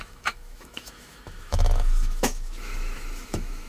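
Gloved hands handling an open-backed mechanical watch on a work mat: a few light, sharp clicks and a brief rustle about two seconds in.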